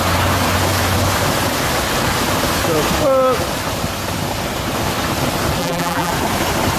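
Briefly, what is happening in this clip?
A rooftop water tower being drained. Water gushes from an open pipe onto the gravel roof in a steady, unbroken rush of splashing.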